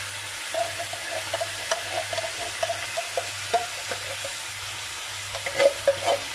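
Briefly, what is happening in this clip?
Chicken pieces sizzling in a stainless steel frying pan as thick coconut milk is scooped in from the can and stirred with a wooden spatula, with frequent short scrapes and knocks of the spatula on the pan and can. The sizzle dies down gradually.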